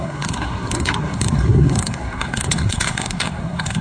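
Irregular light clicks and clinks from the blades and hub hardware of a small wind turbine being handled and fitted together, over a steady low rumble.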